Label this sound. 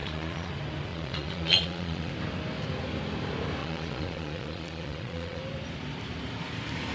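motor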